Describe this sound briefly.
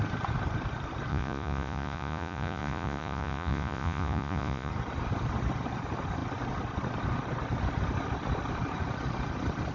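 A vehicle engine running steadily while under way uphill.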